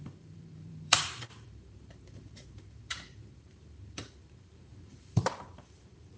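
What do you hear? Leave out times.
Handling noise: scattered light clicks and taps as a hard device casing is handled.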